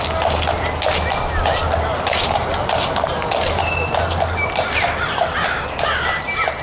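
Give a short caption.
A flock of crows cawing.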